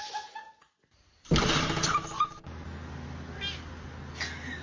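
Domestic cat meowing: one loud, drawn-out meow about one and a half seconds in, then two short, fainter meows near the end, over a steady low hum.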